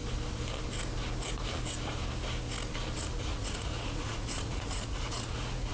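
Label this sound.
scissors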